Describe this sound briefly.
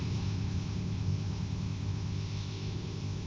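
A Cessna 150's four-cylinder Continental O-200 engine and propeller running steadily in flight, heard from inside the cockpit as an unchanging low drone.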